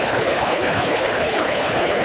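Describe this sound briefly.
River water rushing, a steady, even rush that does not change.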